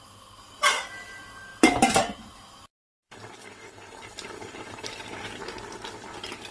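A few knocks and clinks of a cooking pot, one ringing briefly, then a steady simmering hiss of chopped plums and water boiling in the pot.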